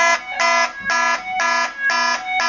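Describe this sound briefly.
Fire alarm horns sound in alarm together with a Wheelock E70 speaker-strobe playing an alternating hi-lo tone, giving a loud mix of buzzing horn pulses and two alternating pitches.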